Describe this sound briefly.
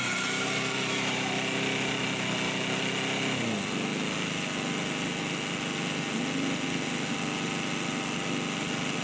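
Farm tractor engine running.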